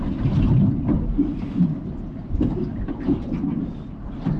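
Low, uneven rumble of wind and water around a small boat, with several sharp knocks as the camera is handled.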